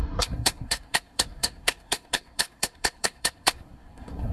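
Airsoft rifle firing a rapid string of single shots, about four sharp clicks a second, stopping a second before the end. Wind rumbles on the microphone throughout.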